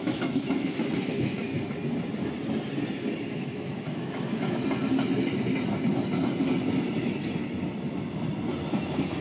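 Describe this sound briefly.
Empty freight flat wagons rolling past close by, their wheels rumbling and clacking over the track.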